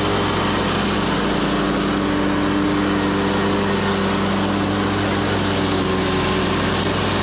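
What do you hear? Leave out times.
Commercial lawn mower's engine running steadily while mowing, heard close up from a mount on the machine, its pitch wavering slightly.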